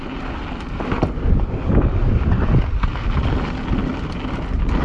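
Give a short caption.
Wind rushing and buffeting over a bike-mounted or helmet camera's microphone as a mountain bike descends, with tyres rumbling over rock, a steady loud rush that briefly drops out a few times.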